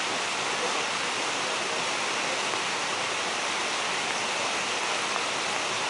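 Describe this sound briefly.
Steady rush of water flowing through a salmon hatchery's tanks and channels.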